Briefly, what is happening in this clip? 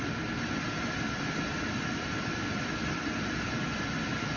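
Steady whir of projection-booth machinery and cooling fans, with a constant high-pitched whine over a low rumble.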